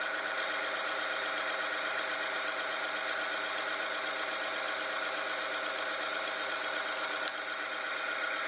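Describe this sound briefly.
Oil film strength test machine running under load: its electric motor spins a steel ring against a test sample in motor oil, a steady mechanical grinding and whine.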